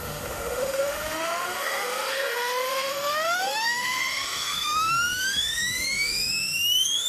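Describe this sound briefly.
Align T-REX 600E electric RC helicopter spooling up.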